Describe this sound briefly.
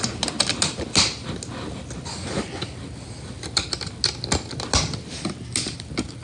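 Plastic Snap Circuits parts clicking and rattling in scattered bursts as they are pressed and snapped onto a plastic base grid.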